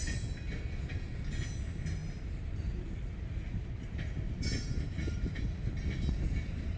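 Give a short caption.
CSX freight train cars rolling past: a steady rumble of steel wheels on rail, broken by irregular clicks and clanks as the wheels cross the joints.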